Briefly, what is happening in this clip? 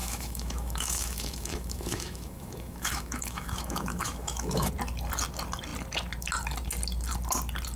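Close-miked chewing of a grilled kirimochi (Japanese rice cake): wet, sticky mouth sounds with many sharp smacks and clicks.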